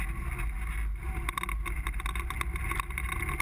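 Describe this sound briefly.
ATV engine running steadily as the quad drives along a rutted dirt trail, with frequent knocks and rattles as it goes over bumps.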